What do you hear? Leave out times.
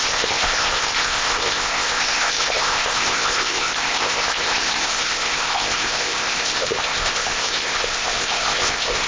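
Steady, unchanging rain noise: a dense patter of drops with no pauses, serving as the cover sound of a subliminal audio track.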